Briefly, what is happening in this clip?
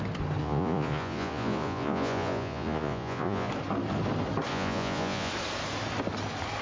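Wooden fishing boat's hull being torn apart by an excavator: dense, continuous crackling and splintering of breaking timber.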